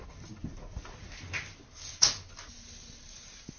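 Light clicks and knocks of metal parts being handled at the rear brake caliper's parking-brake mechanism, with the sharpest click a little over two seconds in.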